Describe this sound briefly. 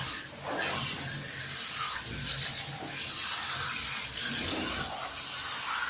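Water spraying from a handheld shower head onto a cat's wet fur and splashing into the bathtub during rinsing. The rush of water rises and falls as the spray moves over the fur.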